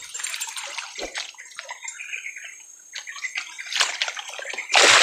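Water sloshing and splashing, with one loud, sudden splash about four and a half seconds in.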